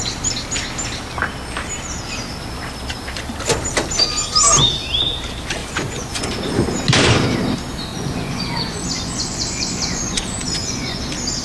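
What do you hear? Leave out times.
Birds chirping over a quiet outdoor background.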